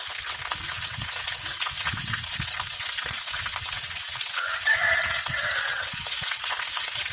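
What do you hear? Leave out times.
Steady hiss of water pouring from a garden hose and splashing onto the grass.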